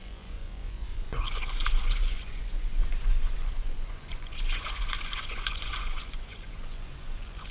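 Hooked fish thrashing and splashing at the water's surface, in two bouts: one starting about a second in, a louder one around four and a half seconds in. A steady low rumble runs underneath.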